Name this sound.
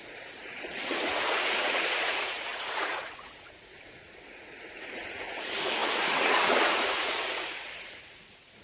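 sea waves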